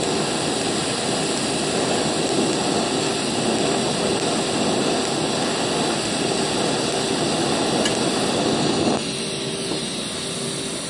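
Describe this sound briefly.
TIG welding arc from an Eastwood TIG200 AC/DC welder laying a bead on steel, a steady hiss and buzz.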